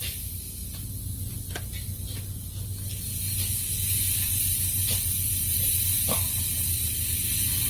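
Pressurized propellant hissing out of a shellac aerosol can through a cut in its bottom made with a side-cut can opener: a thin, high, steady hiss that grows louder about three and a half seconds in. The can is still under pressure and is being slowly vented. A few faint clicks are heard.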